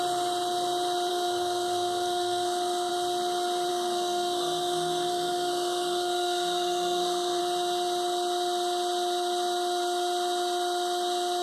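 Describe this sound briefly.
Small brushed DC motor driving a mini plastic propeller at steady speed: a constant, even-pitched whine that neither rises nor falls.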